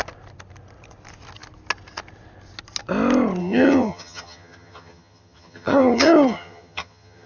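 A man's voice making two wordless sounds, one lasting about a second near the middle and a shorter one about two seconds later, amid scattered small clicks from handling a broken tripod.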